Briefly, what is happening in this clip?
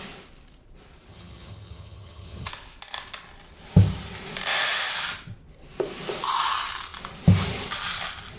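Dry green grams (mung beans) poured from a small plastic cup into a plastic storage box: a rattling, pattering hiss in several pours, with two dull knocks between them.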